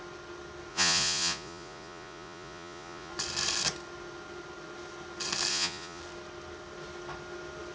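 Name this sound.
stick welding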